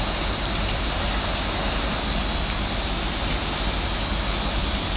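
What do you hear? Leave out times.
Heavy rain in a thunderstorm: a steady, even hiss with a low rumble underneath, and a thin high tone held steadily over it.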